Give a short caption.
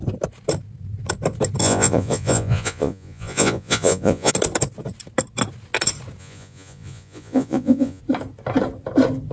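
A wrench and pliers clinking and rattling against a brass faucet cartridge as it is unscrewed from the valve body: a quick, uneven run of sharp metallic clicks in two long spells.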